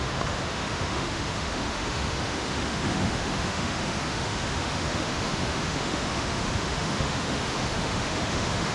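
A waterfall: a steady, even rush of falling water.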